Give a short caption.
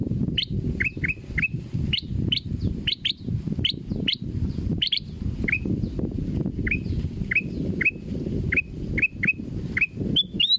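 Male black-crested bulbul (kutilang emas) calling: short, sharp downslurred chirps in quick runs of two to four, some pitched higher, repeated throughout over a steady low rumble. The title takes these calls for the bird's frightened voice.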